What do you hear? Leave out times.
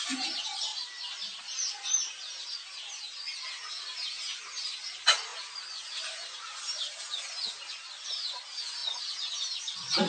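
Many small birds chirping continuously in the background.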